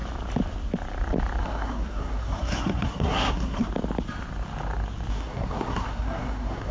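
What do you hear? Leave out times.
A long-haired cat purring steadily while its head is being stroked.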